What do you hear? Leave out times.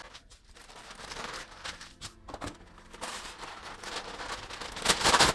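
Baking parchment being pulled from its box and handled, crackling and rustling in irregular bursts.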